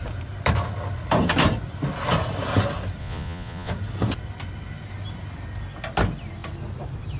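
Metal knocks and a scrape as a sheet-metal baking tray is slid onto the rack of a small stainless-steel gas oven, followed by a few sharper clanks from the tray and oven door, the last and loudest near the end.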